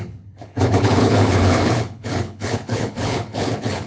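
Cordless power driver running in bursts: a short one, then one lasting about a second, then several shorter pulls of the trigger, as bolts are worked at the floor of a car body.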